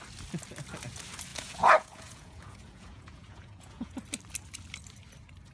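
Dogs at play, one giving a single loud bark about one and a half seconds in, followed by a few shorter, quieter sharp sounds.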